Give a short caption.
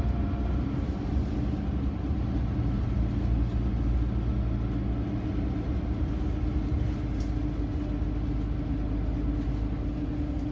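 Scania OmniCity bus's rear-mounted diesel engine running, heard from inside the passenger saloon as a steady low rumble.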